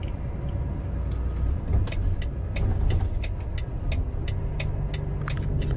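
Heavy truck driving on the highway, heard inside the cab: a steady low engine and road rumble, with light ticks at about three a second from about one and a half seconds in.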